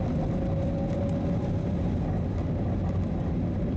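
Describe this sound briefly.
Airbus A320neo's engines heard from a cabin window seat over the wing as the jet taxis.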